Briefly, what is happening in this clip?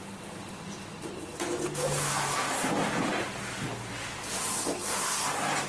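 Masking tape pulled off the roll and stuck down, with rustling and small handling knocks.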